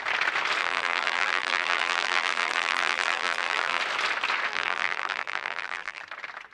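Audience applause, a dense patter of many hands clapping, swelling up at the start and dying away near the end.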